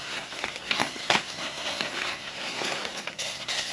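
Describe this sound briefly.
Bubble wrap and plastic packaging crinkling and crackling as it is handled, with a scatter of sharp crackles.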